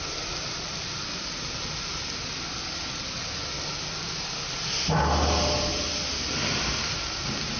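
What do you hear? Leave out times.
Chestnuts roasting on a wire grill over hibachi charcoal, sizzling steadily as moisture steams out of their scored shells.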